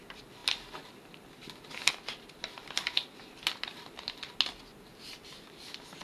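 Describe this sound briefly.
Lined notebook paper being folded and creased by hand.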